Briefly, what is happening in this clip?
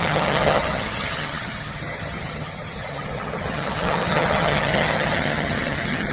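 Sea surf.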